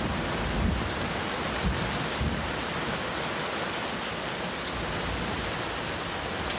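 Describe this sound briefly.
Heavy rain pouring steadily in a thunderstorm, a dense even hiss.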